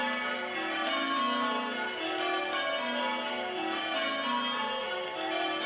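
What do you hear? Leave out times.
Church bells being change-rung, heard from inside the tower below the bells.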